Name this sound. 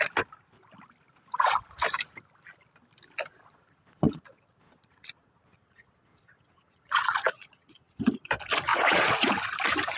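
water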